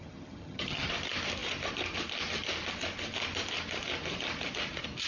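Rapid, dense clicking and tapping that starts about half a second in, with a louder flurry near the end.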